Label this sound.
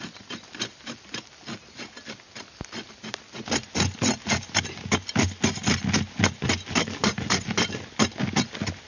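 digging tool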